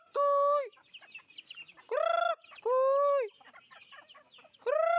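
Chickens calling loudly at feeding time: three two-part calls about two and a half seconds apart, each a rising note followed by a level held note, with quieter clucks between.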